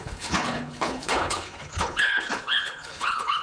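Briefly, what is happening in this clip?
Dogs whining and yelping in a run of short high calls, with a few lower barks, mixed with sharp knocks and clatter from a metal door and footsteps.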